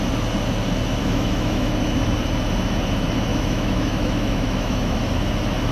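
NS VIRM double-deck electric multiple unit humming steadily at the platform, a low, unchanging hum from its electrical equipment as it stands ready to depart.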